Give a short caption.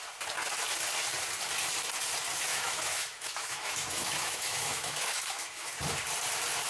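Plastic instant-ramen packets crinkling and rustling as they are handled and packed into plastic storage bins, with a few soft knocks of packets and bins.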